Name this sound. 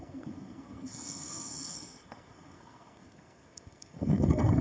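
scuba regulator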